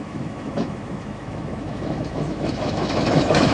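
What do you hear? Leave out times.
Electric off-road car driving, a noisy drive and tyre sound without a clear engine note that grows steadily louder as it comes closer.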